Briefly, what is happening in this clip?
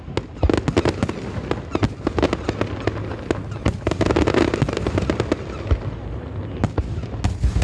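Aerial fireworks display.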